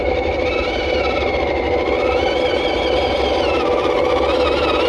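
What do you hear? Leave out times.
A 1/12-scale RC CROSS KrAZ 260 6x6 model truck driving through shallow water, its electric drivetrain giving a steady mechanical whine whose higher tone wavers in pitch as the speed changes. The sound shifts abruptly a few times.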